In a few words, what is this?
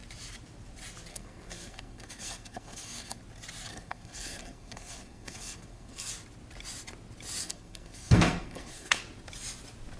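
mousetrap car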